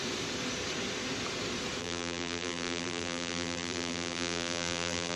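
Steady loud running noise of diesel machinery heard from inside a boat's open engine compartment. A steady whine comes in about a second in and holds.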